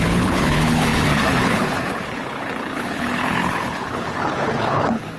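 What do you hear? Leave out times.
Car engines running and driving.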